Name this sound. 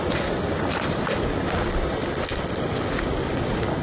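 footsteps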